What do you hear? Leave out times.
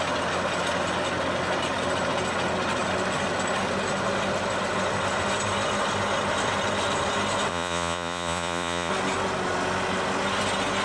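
Massey Ferguson tractor's diesel engine running steadily, driving a twin-auger hole digger as the augers bore down into the soil.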